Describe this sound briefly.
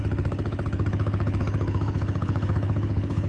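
Outrigger fishing boat's engine running steadily under way, a constant low drone that holds the same pitch and level throughout.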